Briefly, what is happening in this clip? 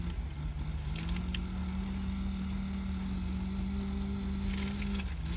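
Crunching and chewing of fried chicken, with clicks and paper rustle, over the steady low rumble of a car cabin.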